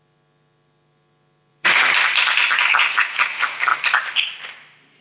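Audience applauding. It starts suddenly about two seconds in, after a near-silent pause with only a faint mains hum, and dies away over the next three seconds.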